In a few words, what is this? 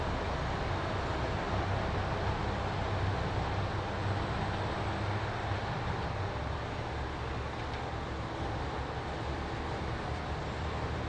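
diesel train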